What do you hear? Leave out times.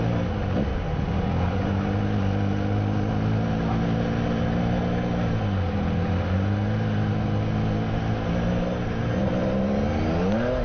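Benelli Café Racer 1130's three-cylinder engine running at low revs on light throttle while riding slowly.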